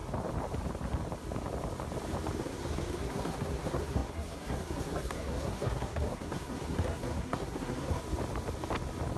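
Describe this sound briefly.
Strong wind buffeting the microphone on a fast-moving motorboat, over the steady drone of its engine and water rushing past the hull.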